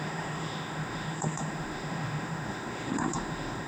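Computer mouse button clicks in quick pairs, one pair about every second and a half, against near silence; each pair places a column on the drawing.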